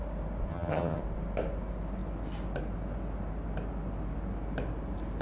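Marker pen writing on a whiteboard: faint scratching and scattered light taps as the strokes go down, the sharpest tap about a second in, over a low steady hum.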